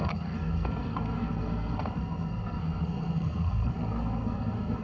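Steady low drone of the fishing boat's engine running at idle, with a few light clicks and taps in the first two seconds.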